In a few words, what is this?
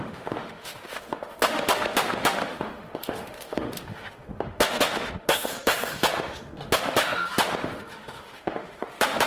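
pistol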